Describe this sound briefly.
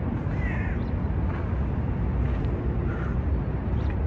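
Steady low outdoor rumble of wind and city traffic.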